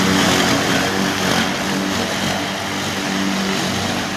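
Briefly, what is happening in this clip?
Rank RMEL455 2 HP single-phase electric rotary lawn mower running and cutting grass, a steady motor hum over the rush of the blade.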